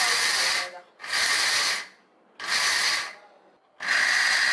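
Electric mixer grinder with a stainless steel jar grinding cashews in four short pulses of about a second each, with pauses between. The bursts are kept short so the nuts turn to powder without releasing their oil and caking into a paste.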